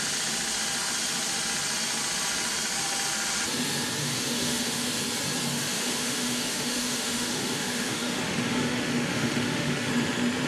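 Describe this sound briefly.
Steady roar of a gas forge burner running, with abrupt shifts in tone several times.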